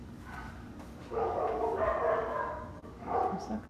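An animal's drawn-out pitched cry, one long call starting about a second in and a shorter one near the end.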